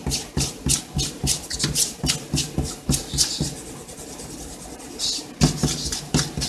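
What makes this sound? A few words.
eraser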